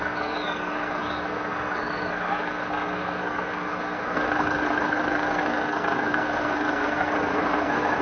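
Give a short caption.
Steady whine and rumble of a C-130 Hercules turboprop running on the apron, shifting in level at several points.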